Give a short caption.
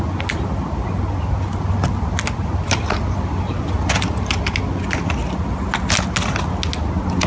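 Irregular sharp clicks and taps as Steller's jays pick up peanuts in the shell, over a steady low hum.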